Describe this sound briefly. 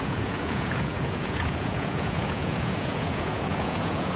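Floodwater rushing past in a fast torrent: a steady, loud rush of water.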